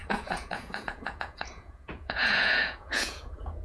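Breathy laughter: a quick run of about ten short clicking pulses that speed up, then a long breathy exhale about two seconds in.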